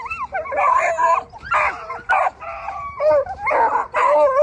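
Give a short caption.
A pack of beagles barking over one another in quick, overlapping calls, several dogs at once: the rabbit hounds are wound up and 'gamed up'.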